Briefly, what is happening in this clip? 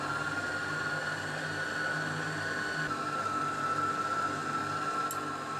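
Electric stand mixer's motor starting with a rising whine while the dough hook works flour and oil into dough.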